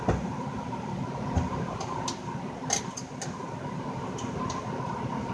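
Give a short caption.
A scattering of small, sharp clicks and taps as the control knobs are worked off a Yamaha THR10 amp's top panel by hand, over a steady hum in the background.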